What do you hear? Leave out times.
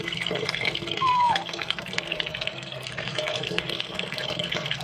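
Water running and splashing in a metal wash basin while a baby monkey is bathed in it.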